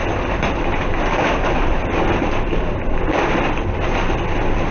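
Clear plastic packaging rustling and crinkling as it is handled, with two louder crackles, about one and a half seconds in and again past three seconds.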